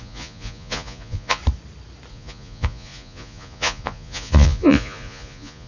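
A cat's paws tapping, scrabbling and scuffing on a tatami mat as it bats at a feather teaser toy, in scattered light taps, with a louder scuffle about four and a half seconds in.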